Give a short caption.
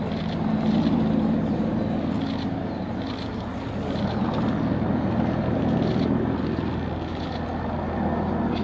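An engine running steadily with an even low hum, with faint light ticks now and then above it.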